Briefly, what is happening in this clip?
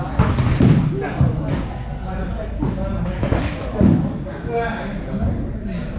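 Foam boffer weapons striking shields and bodies in sparring.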